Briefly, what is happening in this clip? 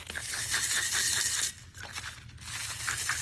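Stiff-bristle brush scrubbing a wet metal bottle opener with rapid back-and-forth strokes, in three long spells.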